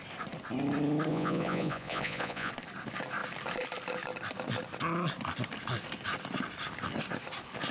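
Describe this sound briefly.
Terriers growling in bouts.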